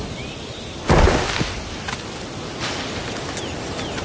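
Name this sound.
eagle wings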